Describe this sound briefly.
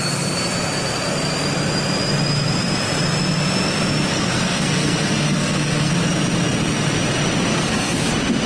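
Class 43 HST power car's Paxman Valenta V12 diesel working hard on departure, with its characteristic turbocharger scream.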